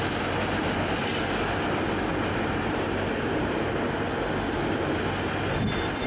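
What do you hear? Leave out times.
JR DD200 diesel-electric locomotive running in a rail yard: a steady engine drone with wheel and rail noise.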